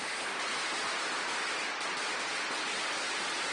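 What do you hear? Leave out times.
A long chain of firecrackers (a 20,000-cracker series) going off without a break. The bangs come so fast that they merge into one continuous, loud crackle.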